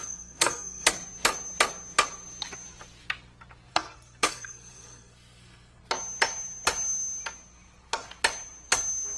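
Hammer driving galvanized finish nails into wooden fascia boards: runs of sharp blows, about two a second, each with a high metallic ring, in several groups with short pauses between.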